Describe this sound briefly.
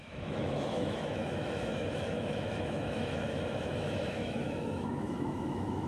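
Blower-fed propane furnace burner running hard.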